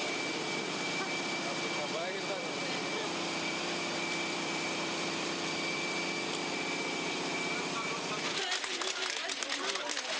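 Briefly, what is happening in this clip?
Jet airliner engine noise: a steady low drone with a high steady whine.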